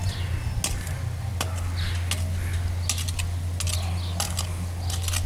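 A short-handled hand hoe chopping into stony soil, giving irregular sharp clicks as the blade strikes stones and clods, over a steady low hum.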